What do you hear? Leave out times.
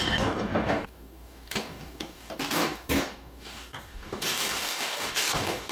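Household items clattering and knocking as someone rummages through a refrigerator and a lower kitchen cabinet.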